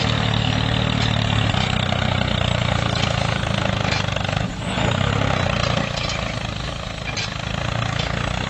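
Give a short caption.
Tractor engine running steadily.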